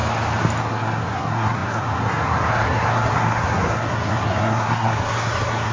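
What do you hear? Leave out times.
Steady motor-vehicle noise.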